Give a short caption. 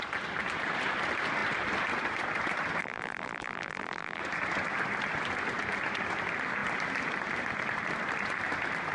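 Audience applauding.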